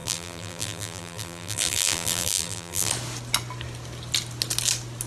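Shell being picked off a boiled shrimp by hand: scattered crackles and clicks, the loudest cluster about one and a half seconds in, over a faint steady low hum.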